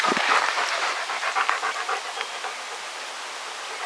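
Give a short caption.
A dog panting in quick, even breaths.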